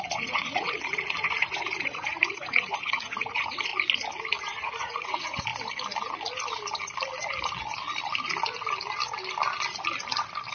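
A thin stream of liquid trickling steadily from the tip of a woven bamboo strainer basket into a metal bowl, with many small splashing drips.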